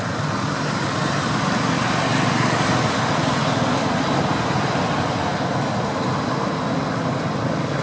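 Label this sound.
traffic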